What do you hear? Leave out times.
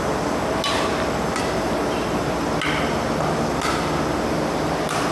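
Badminton rackets striking shuttlecocks over and over in a multi-shuttle drill: sharp hits with a short echo.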